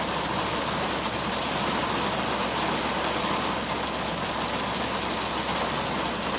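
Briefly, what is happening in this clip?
Heavy rain falling on the body and windshield of a 2010 Kia Cerato, heard from inside the cabin as a steady, even hiss.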